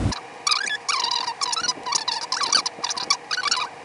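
A wet, serum-soaked Dr. Jart charcoal sheet face mask being unfolded and pulled apart by hand: rapid sticky crackling and squelching with small squeaks as the soaked sheet peels off itself.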